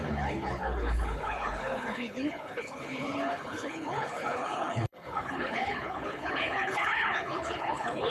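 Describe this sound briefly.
Crowd chatter: many people talking over one another.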